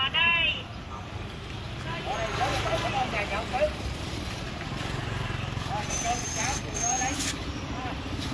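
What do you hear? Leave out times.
Steady low rumble of motorbike street traffic, with several people talking over it.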